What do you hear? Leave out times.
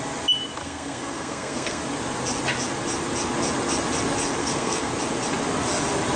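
Haas TL-2 lathe's four-station automatic turret toolpost working over the machine's steady hum.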